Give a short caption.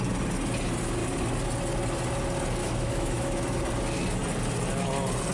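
A John Deere 4400 combine running steadily while cutting soybeans, heard from inside the cab: a dense, even drone of the engine and threshing machinery with a steady whine.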